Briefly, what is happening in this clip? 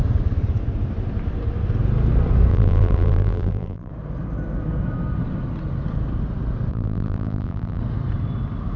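Small motor scooter's engine running as it rides along a street, with a steady low rumble of engine, road and wind.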